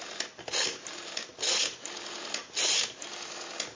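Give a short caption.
Telephone line heard through an amplifier.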